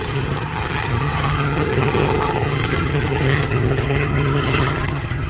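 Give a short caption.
Military fighter jet's engine noise during a display flight: a loud, steady rumble with no break.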